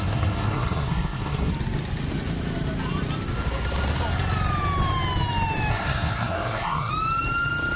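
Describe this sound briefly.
Steady low rumble of a motorbike riding in slow, congested traffic.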